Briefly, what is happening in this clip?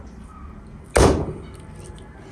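Kitchen knife honed on a sharpening steel.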